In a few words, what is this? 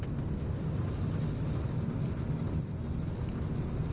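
car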